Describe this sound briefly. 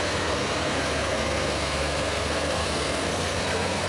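Giant truck-mounted wood chipper running under load, chipping logs fed in by its crane and blowing the chips out of the discharge spout. A loud, steady machine noise whose engine note shifts slightly now and then as logs go through.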